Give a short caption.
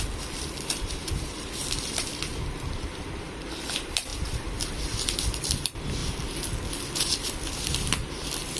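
Gift packaging being opened by hand: wrapping rustling and crinkling, with many short, sharp crackles throughout.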